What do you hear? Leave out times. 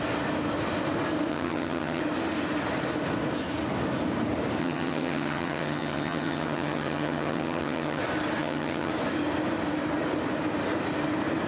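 Intermodal freight train's well cars loaded with highway trailers rolling past at steady speed: a continuous, unchanging wheel-on-rail rumble and clatter with a steady low tone running under it.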